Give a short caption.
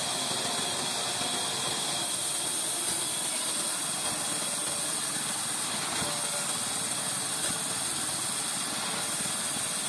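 Large vertical band saw running steadily as its blade rips lengthwise through an old reclaimed wooden beam, a continuous loud whirring hiss with no breaks.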